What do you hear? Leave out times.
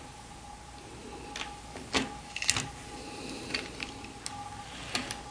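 Irregular small clicks and taps of the train set's parts being handled, over a faint steady hum.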